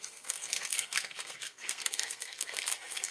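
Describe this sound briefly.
Clear plastic parts bag crinkling and rustling in the hands as red 3D-printed parts are taken out of it, with many small irregular crackles throughout.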